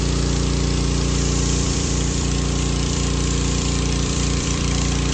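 Pressure washer running steadily: an engine's even hum under the hiss of the water jet spraying the bus's side panels to strip off the reflective lettering.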